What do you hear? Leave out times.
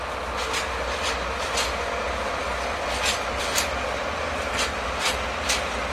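A train moving through a station yard.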